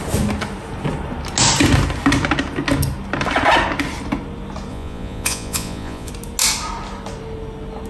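Kenwood blender jug being handled and lifted off its motor base: a run of clunks and rattles, the loudest near the start. A drinking glass then knocks once, sharply, on the worktop a little past the middle.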